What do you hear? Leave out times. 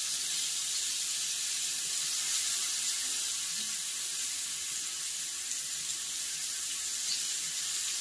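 Thinly sliced beef brisket rolls and enoki mushrooms sizzling on a hot cast-iron griddle pan: a steady, even hiss.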